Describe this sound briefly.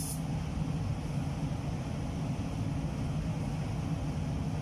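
Spray booth ventilation running steadily, with the high hiss of a compressed-air spray gun spraying clear coat onto car panels.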